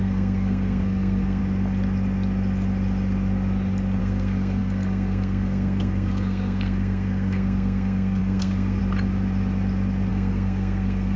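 Steady low hum running unchanged, with a few faint light ticks over it.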